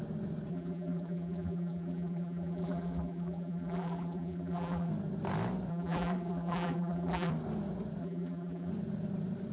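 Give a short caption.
VAZ 2110 inline-four engine running through a straight-through exhaust muffler.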